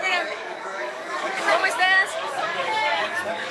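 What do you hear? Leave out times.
Several people talking over one another at close range: lively, overlapping chatter.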